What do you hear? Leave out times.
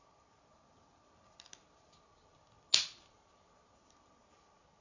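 Plastic K'nex rods and connectors being snapped together by hand: sharp single clicks.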